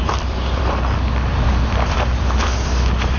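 Clarke 180EN wire-feed welder switched on and running idle: a steady low hum from its transformer and cooling fan, with a few light knocks and rustles over it.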